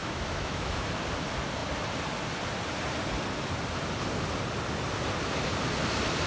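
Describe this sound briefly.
Small sea waves breaking and washing over rocks at the shoreline.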